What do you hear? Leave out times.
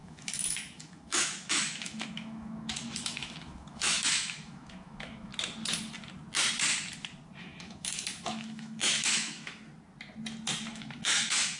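Click-type torque wrench snapping over as the clutch cover bolts reach 10 newton metres.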